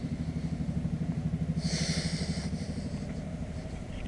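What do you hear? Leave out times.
A motor vehicle engine running steadily as a low hum.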